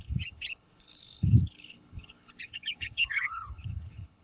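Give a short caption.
White-eared bulbuls chirping at the nest: many short, high chirps.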